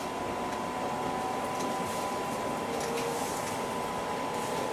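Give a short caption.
Class 345 (Bombardier Aventra) electric train running between stations, heard from inside the carriage: a steady rolling noise with a steady whine and a few scattered clicks from the wheels over the track.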